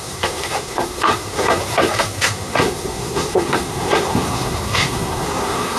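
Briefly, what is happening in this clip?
The side cover of a Mitech plasma cutter being fitted back onto its chassis by hand: a run of light clicks, knocks and rattles of panel against frame.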